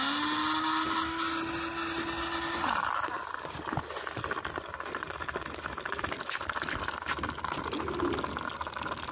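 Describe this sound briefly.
Small electric motor of a homemade cardboard toy car running as the car drives over dirt, a buzzing whir with rattle.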